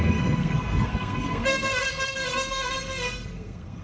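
Street traffic rumbling, then a loud vehicle horn about one and a half seconds in, held for about a second and a half.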